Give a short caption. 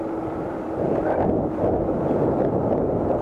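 Wind rushing over an action camera's microphone on an electric scooter riding at road speed, with a steady roar of road and traffic noise.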